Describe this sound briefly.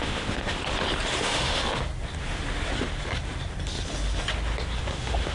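Cardboard kit box being handled and opened: rustling and scraping of card and paper.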